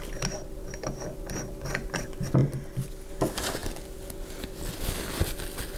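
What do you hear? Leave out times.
Light clicks, taps and crinkly rustles of small craft items being handled on a paper-covered work table.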